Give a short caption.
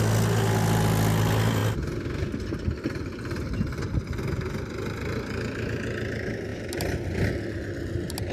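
Mahindra tractor diesel engines running under load while pulling a peanut seed drill.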